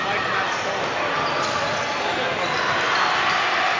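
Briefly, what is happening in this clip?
Basketball being bounced on a hardwood gym court, with short high sneaker squeaks several times over steady crowd chatter.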